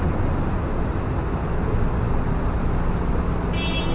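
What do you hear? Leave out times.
Steady road traffic noise from the city around a high-rise balcony.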